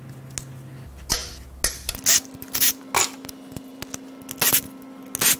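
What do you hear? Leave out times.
Irregular sharp metallic clinks and clicks, dozens of them spread through the whole stretch: bolts, small metal parts and hand tools knocking and being set down while parts are unbolted from the front of an engine.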